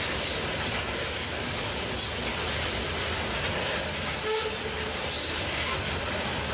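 Loaded rock hopper cars of a freight train rolling past: a steady, loud rumble of steel wheels on rail. A few brief high-pitched squeals come from the wheels, about every three seconds.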